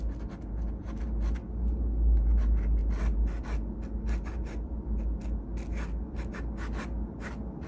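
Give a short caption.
Ink pen scratching across paper in many quick, short strokes as lines are drawn.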